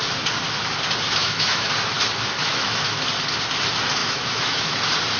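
Steady rain falling: a constant hiss with scattered light drop ticks.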